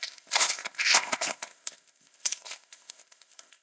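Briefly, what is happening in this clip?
Cellophane wrapper of a baseball card cello pack crinkling and tearing as it is opened by hand.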